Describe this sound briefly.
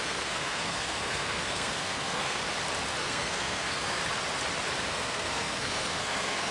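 Steady rain: an even hiss that does not change.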